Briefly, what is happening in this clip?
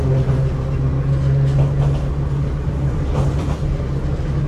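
Running sound inside a Kanbara Railway Moha 31 electric railcar under way: a steady rumble of wheels on the track with scattered rail-joint clicks.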